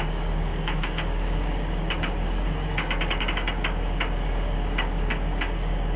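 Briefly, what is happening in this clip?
Wheel loader's heavy diesel engine running steadily as it works a marble block onto a flatbed trailer.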